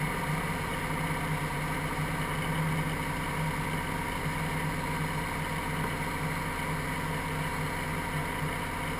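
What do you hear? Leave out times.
Helicopter turbine or piston engine and main rotor running steadily on the ground, heard close up from the fuselage.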